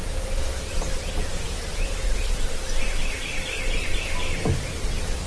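Wind buffeting the microphone in uneven gusts, with a bird calling in a quick run of repeated chirps from about two and a half seconds in until about a second and a half later.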